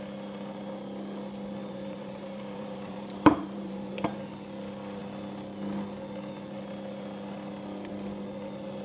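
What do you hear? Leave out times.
Electric stand mixer running steadily with a constant hum as it mixes cake batter, with a few sharp clicks of a spoon tapping against the bowl and dishes as ingredients are added.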